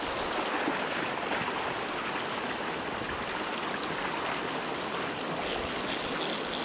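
River current rushing steadily, an even water noise with no breaks.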